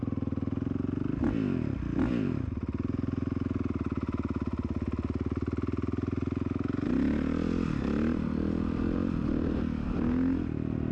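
Single-cylinder four-stroke dirt bike engine idling, blipped twice about a second in, then pulling away about seven seconds in with the revs rising and falling before settling to a steady run.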